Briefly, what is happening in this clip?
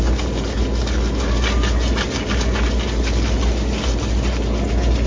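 Terry towel rubbing a wet Himalayan cat's fur dry: soft, irregular scrubbing strokes over a steady low hum.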